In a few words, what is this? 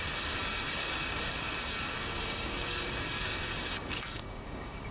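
zoom motor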